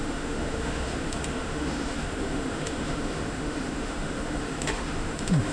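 A few scattered clicks of a computer keyboard, two close together about a second in and more near the end, over a steady low electrical hum. A short low falling sound comes just before the end.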